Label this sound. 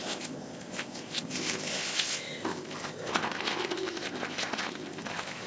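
tarp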